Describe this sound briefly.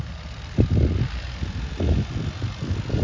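New Holland 640 tractor's diesel engine running at a distance, working a loaded trolley of maize stalks that is stuck in soft wet ground, with irregular low rumbling gusts over a steady hiss.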